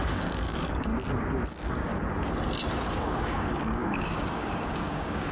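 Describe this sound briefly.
Fishing reel being cranked to bring in a hooked fish.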